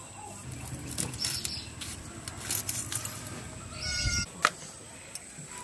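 Small mud fish being cleaned against the curved blade of a bonti, a floor-standing kitchen blade: soft, irregular scraping and rubbing with a few sharp clicks, the sharpest about four and a half seconds in.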